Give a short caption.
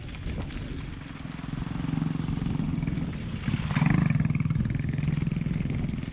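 Motorcycle engine running at low revs on a rough stone trail, with rumble and rattle from the bumpy ride and wind on the microphone.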